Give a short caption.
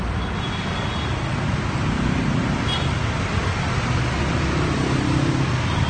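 Steady city street traffic.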